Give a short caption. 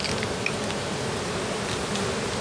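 Honeybees buzzing steadily around the hive entrances as they come out and beard on the hive fronts after the heat treatment.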